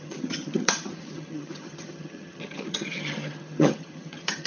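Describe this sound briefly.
Small metal hardware and a drilled aluminum bracket being handled: scattered clicks and light knocks.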